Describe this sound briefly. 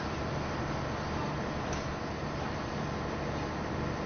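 Diesel engine of a DAF MB 200 city bus with a manual Wilson gearbox, running under way.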